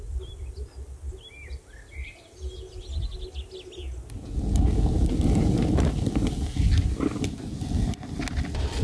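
Small birds chirping, with a short trill, over faint outdoor background. From about halfway, louder crackling and popping of a wood fire burning in the firebox of a sheet-metal stove.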